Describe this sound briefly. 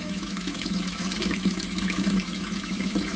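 Hot tap water running steadily from a faucet into a full cup standing in a sink, warming the cup.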